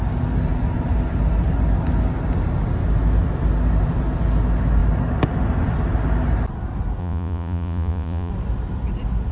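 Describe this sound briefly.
Road noise heard from inside a moving car on a highway.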